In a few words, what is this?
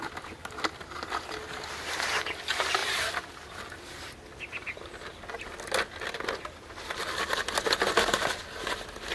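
wire mesh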